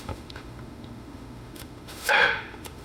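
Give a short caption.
Chef's knife rapidly slicing cucumber into thin matchsticks on a wooden cutting board. Each stroke is a sharp tap of the blade against the board, coming in quick runs.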